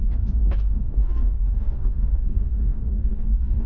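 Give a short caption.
Toyota Land Cruiser 70's 1HZ straight-six diesel running steadily under way on a dirt forest road, with tyre and gravel noise and short knocks and rattles scattered throughout.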